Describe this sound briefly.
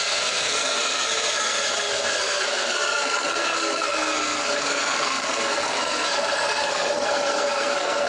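Abrasive chop saw cutting galvanized steel flat bar, a gritty grinding with a whine that slowly falls in pitch as the wheel works through the metal.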